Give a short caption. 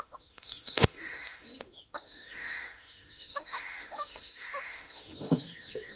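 Young Aseel chickens clucking while they peck grain, over a near-constant stream of quick, high, falling chirps.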